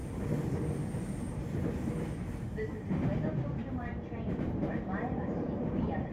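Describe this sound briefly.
JR East E231-1000 series commuter train with a Hitachi IGBT inverter, running, heard from inside the passenger car: a steady rumble of motors and wheels on the rails.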